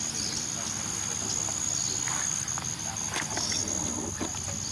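Steady, high-pitched insect drone, one unbroken tone, over forest background. Scattered light clicks and rustles, with a sharper click about three and a half seconds in.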